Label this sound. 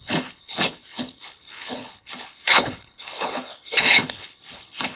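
spoon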